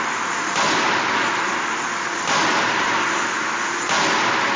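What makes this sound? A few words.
forging hammer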